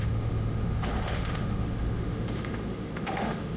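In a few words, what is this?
crimping tool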